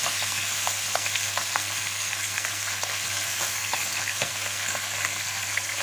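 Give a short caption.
Pabda fish frying in hot mustard oil in a frying pan.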